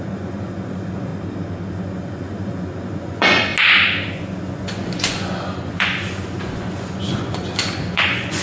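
Snooker cue tip striking the cue ball, then, about a third of a second later, the click of the cue ball hitting the red, followed by several lighter knocks and clicks of the balls, over a steady low hum.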